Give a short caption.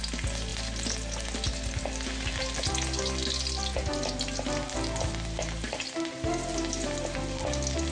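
Chopped garlic sizzling as it fries in hot oil in a stainless steel wok, the first step of the sauté. A wooden spatula stirring it scrapes and knocks against the metal in many short clicks over the hiss.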